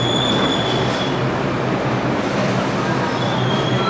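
R142A subway train moving through an underground station with a steady rumble of wheels on rail. Thin high squealing tones fade out about a second in and come back near the end.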